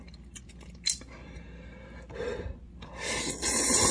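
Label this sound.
eating noodles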